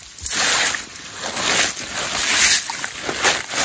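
Footsteps brushing through tall wet grass, a rushing swish with each stride about once a second.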